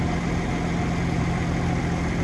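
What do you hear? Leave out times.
Tractor engine idling steadily while the hitched planter's hydraulic fold lifts its row-unit wings, with a few sharp clicks and clunks from the folding frame.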